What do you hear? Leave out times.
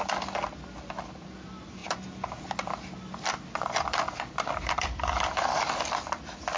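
Plastic toy truck pushed back and forth across a carpet by hand. Its wheels and mechanism give irregular stretches of rattling and rasping, with sharp clicks.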